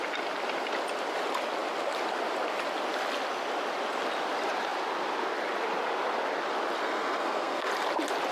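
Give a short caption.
Fast river water rushing steadily over rocky riffles.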